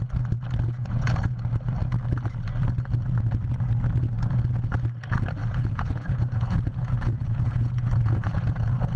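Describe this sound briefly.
Mountain bike riding fast down a dirt singletrack: steady wind rumble on the microphone, with tyres on dirt and the bike clattering and rattling over bumps.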